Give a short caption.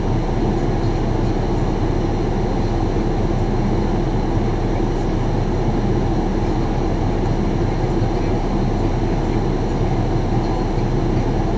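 Steady, unchanging rumble of a car engine idling, heard through a dashcam inside the stationary car.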